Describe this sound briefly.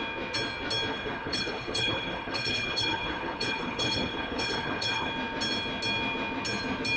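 Classic bell of an AŽD 71 level-crossing signal ringing with regular, evenly spaced strokes, warning that a train is approaching.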